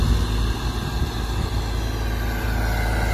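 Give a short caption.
Bobcat 435 mini excavator's Kubota V2403 diesel engine running steadily.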